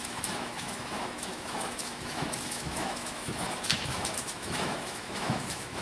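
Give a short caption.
Horse's hoofbeats on soft dirt arena footing at a lope, a steady rhythmic run of muffled thuds.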